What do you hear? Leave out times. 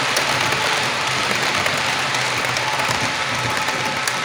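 H0-scale model passenger coaches rolling past on the layout's track: a steady rattling rush of metal wheels on rail.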